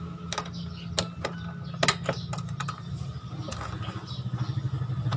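Small metallic clicks and clinks of a socket wrench as a bolt is turned into a motorcycle's body panel, irregular at first and coming quicker near the end, over a steady low hum.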